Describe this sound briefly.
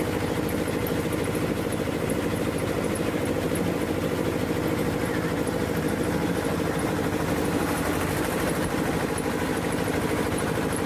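An engine running steadily at an even idle, a continuous mechanical drone that holds the same pitch throughout.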